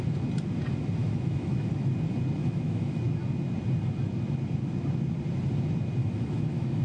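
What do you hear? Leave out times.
Cabin noise of a Boeing 777-300ER in flight, heard from a window seat over the wing: the steady, deep roar of its GE90 engines and the airflow, with a faint steady high whine.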